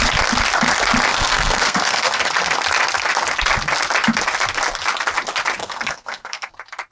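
Audience applauding, dense at first, then dying away to a few scattered claps about six and a half seconds in.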